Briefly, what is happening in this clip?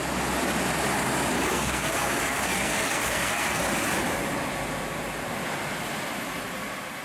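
A train passing on the main line.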